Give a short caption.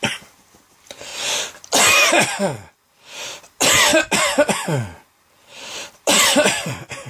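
A person coughing hard in repeated fits, set off by a sudden tickle in the throat. The coughs come in runs of several at a time, with short silent gaps between the runs.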